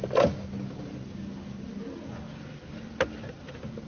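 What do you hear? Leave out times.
Plastic clicks and knocks from a Zeekr X's rear centre armrest as its sliding cupholder cover and lid are worked by hand.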